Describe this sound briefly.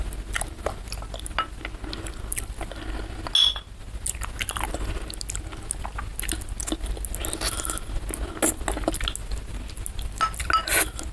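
Close-miked chewing and biting of goat-trotter curry (gulai kaki kambing), eaten by hand. Sharp mouth clicks and crunches come at irregular intervals.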